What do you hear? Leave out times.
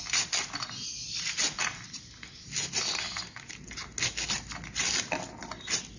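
Knife slicing through fresh cabbage: a quick, irregular series of crisp cuts.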